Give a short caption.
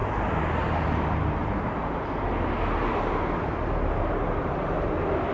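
Road traffic passing: several vehicles swell up one after another and fade away again, with tyre noise over a low engine hum.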